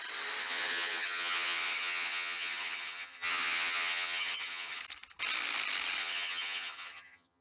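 Hitachi FCJ55 jigsaw running with no load, rough-sounding from its dry, ungreased gearing. It drops out briefly twice, about three and five seconds in, and stops shortly before the end.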